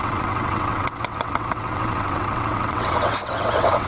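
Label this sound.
van engine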